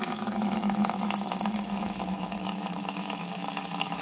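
Water running from a tap into a plastic bucket: a steady gushing fill with a low steady hum under it.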